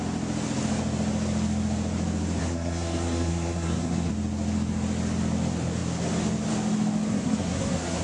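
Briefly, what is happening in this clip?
A boat's engine running steadily with a low drone, under a steady hiss of wind and water.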